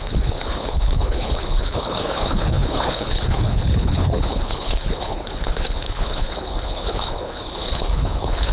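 Wind buffeting the microphone in uneven low gusts, with dry prairie grass brushing and rustling against someone walking through it.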